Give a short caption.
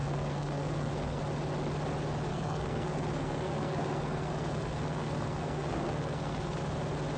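Superlite SLC's engine running at cruise, heard from inside its engine bay under a loud, steady rush of wind and road noise.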